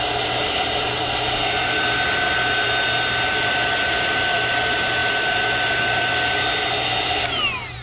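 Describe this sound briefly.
Heat gun running steadily, its fan blowing with a steady whine while it shrinks heat-shrink tubing over a soldered wire splice.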